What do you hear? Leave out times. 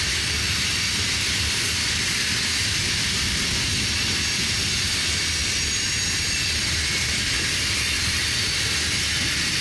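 Covered hopper cars of a freight train rolling past on steel rails: a steady wheel rumble under a continuous high hiss from wheels on the rail.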